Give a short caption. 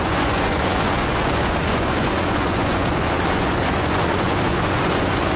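Motorcycle running steadily at highway cruising speed, with heavy wind rushing over the bike-mounted microphone.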